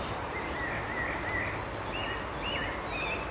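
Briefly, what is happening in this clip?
Songbirds chirping and calling again and again over the steady low rumble of a heavy diesel locomotive's engine.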